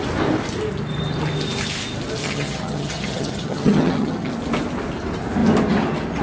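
Water running and splashing onto a wet concrete floor in a steady patter as a skinned sheep carcass is washed, with a couple of dull thumps about four and six seconds in.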